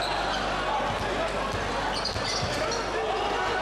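Basketball being dribbled on a hardwood court, a few separate bounces, over the steady background noise of an arena crowd.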